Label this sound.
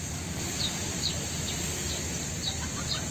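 bird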